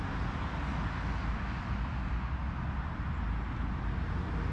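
Steady road traffic from the surrounding roundabout: a continuous low rumble with an even hiss over it and no single vehicle standing out.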